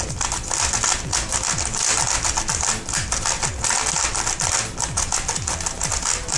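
A GAN 11 M Pro 3x3 speedcube, already tensioned and lubricated, being turned fast: a continuous run of light plastic clicks as the layers snap through turns, with a few brief lulls.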